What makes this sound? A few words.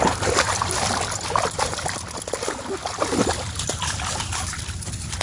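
dog splashing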